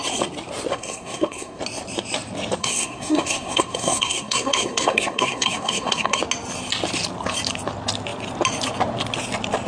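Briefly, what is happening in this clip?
Wooden chopsticks tapping and scraping against a bowl as rice and stir-fry are shovelled from it and eaten.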